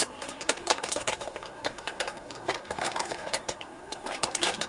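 Crinkling and crackling of a metallized anti-static bag as a circuit board is worked back into it: a quick, irregular run of sharp crackles.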